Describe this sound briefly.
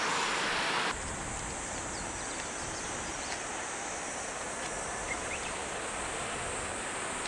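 Steady jet aircraft noise across the airport apron. After a sudden cut it gives way to quieter outdoor sound: a low rumble, a thin steady high-pitched drone and a few short bird chirps.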